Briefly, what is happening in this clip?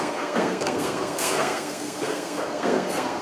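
Steady hum of a running vertical injection molding machine, with irregular sharp metal clacks as steel cable-holding fixtures are handled and set down on its steel table.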